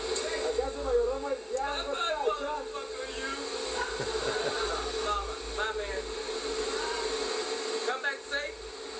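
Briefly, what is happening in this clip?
Indistinct voices talking over a steady hum and low rumble of factory machinery.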